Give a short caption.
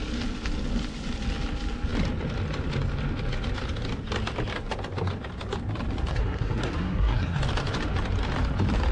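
Wind rumbling on the microphone, and the tyre of an InMotion V12 electric unicycle crackling and crunching over a sandy gravel trail as it rolls along.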